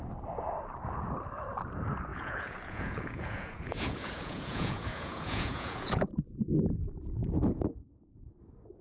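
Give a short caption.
Water rushing and splashing over a surfboard deck right at a board-mounted action camera, with wind buffeting the microphone.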